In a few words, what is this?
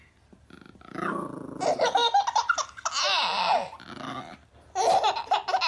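baby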